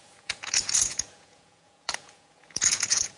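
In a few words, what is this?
poker chips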